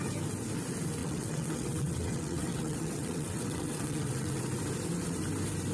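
Thick spinach gravy simmering in a pan over a gas flame: a steady hiss.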